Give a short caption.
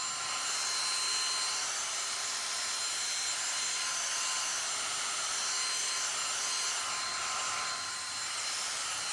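Dyson V6 cordless vacuum cleaner running steadily with a high motor whine, its brush tool rubbing along a wooden desktop.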